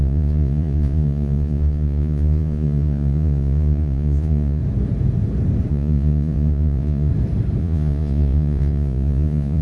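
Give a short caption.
Steady low rumble of jet engine and airflow noise inside the passenger cabin of an Embraer 190 airliner in flight, with a faint steady whine running through it.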